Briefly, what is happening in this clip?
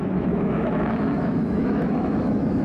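Jet noise of an RAF Typhoon FGR4's twin Eurojet EJ200 engines in afterburner, heard from far off across the sea as a steady, dull rushing rumble.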